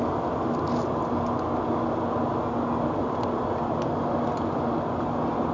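Steady low mechanical rumble with a constant hum running under it, without a break.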